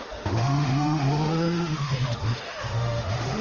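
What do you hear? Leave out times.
String trimmer running and cutting long grass, its motor pitch rising and falling over and over as the head sweeps through the grass.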